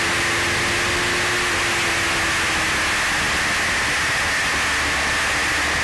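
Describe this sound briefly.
Kawasaki Ninja ZX-12R's inline-four engine running at speed under heavy wind rush on the microphone.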